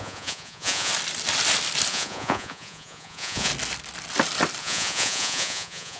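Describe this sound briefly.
Clear plastic wrapping crinkling in bursts as an air impact wrench sealed in it is handled and lifted out of its moulded plastic case, with a few sharp clicks.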